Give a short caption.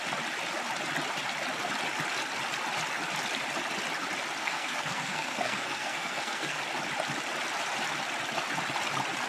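A rocky stream rushing and splashing over a small cascade between boulders: a steady, unbroken rush of water heard up close.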